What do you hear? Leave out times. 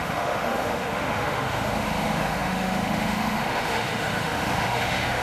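Eurocopter EC135 police helicopter hovering low, its twin turbines and main rotor running with a steady whine and whirring, joined by the shrouded Fenestron tail rotor.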